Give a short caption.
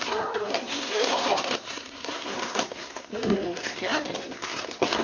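Wrapping paper crinkling and rustling as wrapped Christmas presents are handled and unwrapped.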